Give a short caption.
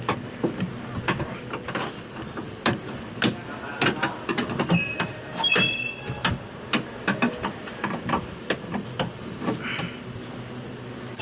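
Metal and plastic parts inside a Suzuki Carry's door shell clicking and knocking irregularly as a hand works the door-handle fittings and clips, a few clicks with a brief metallic ring.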